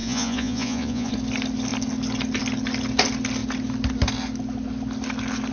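Water squeezed from a plastic squeeze bottle trickling into a small cup of loose potting mix, with the soil crackling under the fingers and a soft knock about four seconds in. A steady low hum runs underneath.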